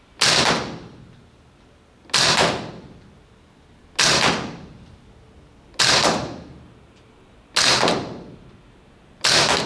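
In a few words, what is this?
airsoft rifle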